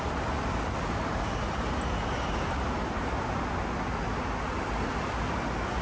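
Steady vehicle and traffic noise: an even low rumble under a continuous hiss.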